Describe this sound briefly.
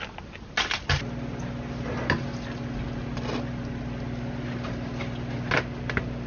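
Kitchen handling sounds.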